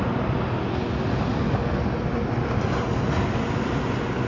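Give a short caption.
Small waves washing onto a sandy beach, with wind buffeting the microphone.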